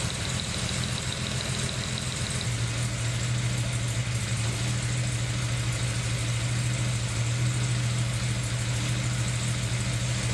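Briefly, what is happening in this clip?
Freshly rebuilt Jaguar 4.2-litre XK straight-six engine running steadily on a test stand, breathing through three twin-choke carburettors with open velocity stacks.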